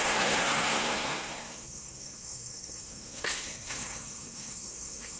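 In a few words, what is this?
rushing noise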